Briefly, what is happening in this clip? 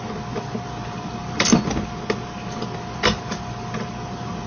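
A metal wrench clicking against a bolt head as a bolt is tightened through a plastic wagon tub.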